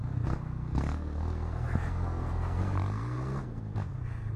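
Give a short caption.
A 160 cc single-cylinder motorcycle engine running under load on a loose-sand trail.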